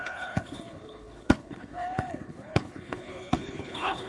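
A volleyball struck by hand during a rally: sharp slaps about once a second, four in all, the loudest about one and a half seconds in. Players shout calls between the hits.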